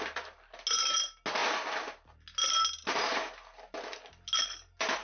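Ice cubes clattering and clinking in a glass mixing glass, in five or six separate bursts of a second or less, the glass ringing in several of them.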